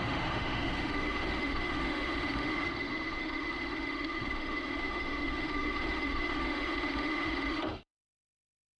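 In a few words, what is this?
drone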